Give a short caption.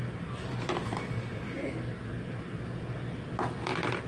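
A few light clicks and taps from makeup tools being handled during sponge application.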